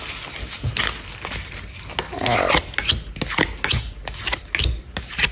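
Stack of Donruss football trading cards being flipped through by hand: light clicks and slides of card stock against card, coming faster from about three seconds in.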